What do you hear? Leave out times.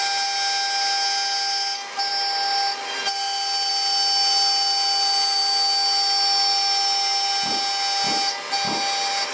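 CNC router with an 800 W spindle milling a circular groove in a wooden board: a steady high whine from the spindle over the noise of the cutter in the wood.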